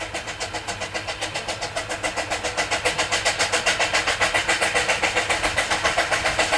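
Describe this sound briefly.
Narrow-gauge steam locomotive working hard up a 1 in 50 gradient, its exhaust beats in a fast, even rhythm and growing steadily louder as it approaches.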